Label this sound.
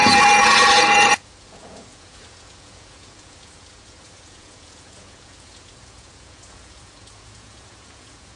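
ringing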